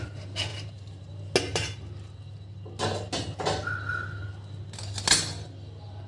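Stainless steel mesh strainer and pot knocking and clinking together as they are handled after draining boiled soya chunks: scattered metal knocks, the loudest about four and a half seconds in, with a short metallic ring about three and a half seconds in.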